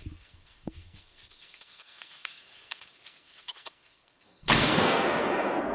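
A single gunshot about three-quarters of the way through, fired at a wild hog: a sudden, very loud report followed by a long, loud rumble that does not die away. Before it, a few faint clicks and rustles.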